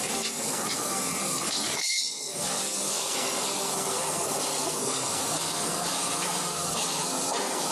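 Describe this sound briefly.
Occasional metallic clinks and knocks of a ring spanner working the steel blade bolts inside a crusher's cutting chamber, over a steady rushing background noise.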